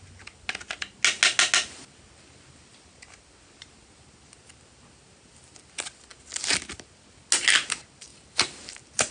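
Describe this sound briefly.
Hands handling hard plastic toy cases and containers, with sharp plastic clicks and taps and a stretch of soft scraping.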